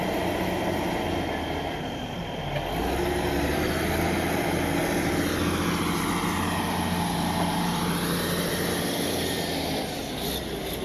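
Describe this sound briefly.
Cat 980C wheel loader's six-cylinder diesel engine running under load as the loader works, its pitch shifting several times as the engine speed changes.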